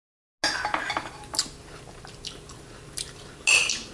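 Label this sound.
cutlery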